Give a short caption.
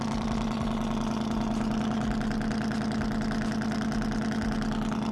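2015 Chevy Silverado 1500 Z71's engine being started.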